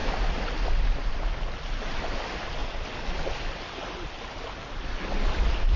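Wind buffeting the microphone outdoors: a low, gusting rumble with a hiss over it, easing off in the middle and picking up again near the end.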